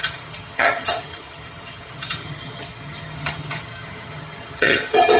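Steel plate and metal grater clinking and knocking as a sandwich is handled on the plate: a few scattered light knocks early on, then a louder cluster of clattering near the end, one clink ringing briefly.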